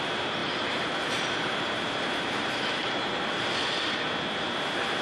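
Audience applause: a steady burst of clapping from a room full of people that starts as soon as the speaker finishes a line and keeps going at an even level throughout.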